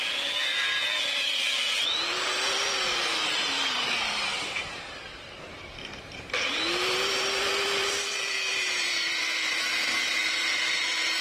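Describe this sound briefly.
Angle grinder with an abrasive disc cutting through and grinding steel rectangular tubing: a steady high whine and hiss of the disc on metal.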